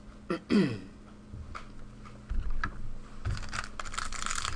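A couple of dull thumps of handling on the table, then the foil wrapper of a trading card pack crinkling and tearing as hands pick it up and open it, starting a little before the end.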